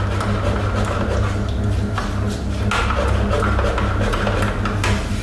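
A spoon clinking a few times against a mug, short sharp clinks over a steady low hum.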